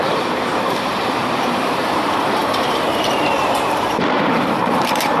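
A firework going off with one loud bang about four seconds in, followed by a few faint cracks, over steady outdoor background noise.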